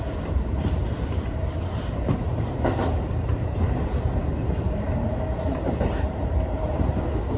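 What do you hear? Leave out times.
Seibu 30000 series electric train running along the track, heard from the front car: a steady rumble of wheels on rails, with clacks at intervals as the wheels cross rail joints.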